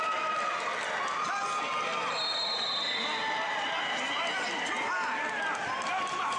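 Arena crowd shouting during a wrestling match: many overlapping voices yelling at once, loud and steady.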